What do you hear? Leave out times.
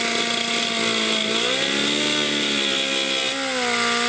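Handheld rotary tool spinning a small slitting-saw disc, cutting marking notches into a steel M14 magazine.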